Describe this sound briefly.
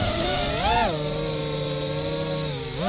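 FPV quadcopter's brushless motors whining, the pitch rising and falling again and again with the throttle.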